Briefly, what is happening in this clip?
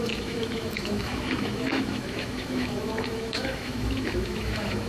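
Close-miked chewing and mouth sounds of a person eating fried pork with her fingers, with scattered small smacks and two sharper clicks.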